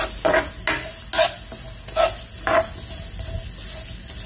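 Diced onion sizzling in hot oil in a nonstick pan, with a spatula scraping and stirring through it in about six quick strokes over the first three seconds, then a steady sizzle.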